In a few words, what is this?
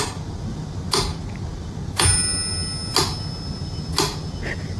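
metronome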